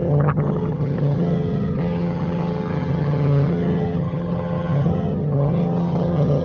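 Honda Grom's small single-cylinder engine revving up and down repeatedly, the pitch rising and falling every second or so as the throttle is worked; the sound breaks off abruptly near the end.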